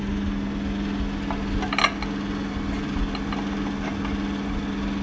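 Steady hum of a BPL convection microwave oven. About one and a half seconds in, a metal baking tray clinks sharply as it goes into the oven, followed by a few light taps.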